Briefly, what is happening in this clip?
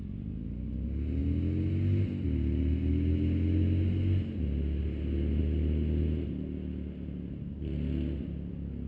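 A motor vehicle's engine accelerating past.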